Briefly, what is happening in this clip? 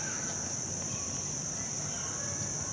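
Steady high-pitched insect chorus, one unbroken trill, over a low steady hum.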